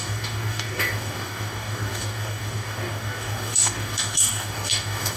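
Small steel hammer heads clinking as they are handled: a few sharp, light metallic taps, one at the start and about half a second in, then several more in the last two seconds.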